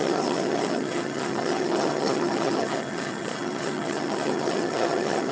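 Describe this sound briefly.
Drill press motor running at a steady hum while a hand-held tool grinds a groove into a piston spinning in its chuck, with a continuous scraping noise over the hum.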